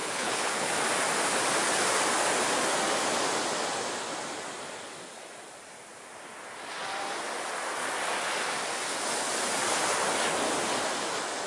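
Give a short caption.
Sea surf breaking on the shore.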